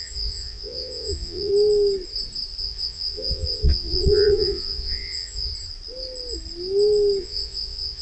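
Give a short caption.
Black-naped fruit dove calling.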